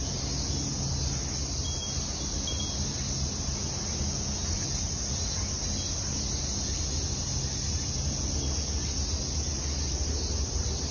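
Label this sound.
cicadas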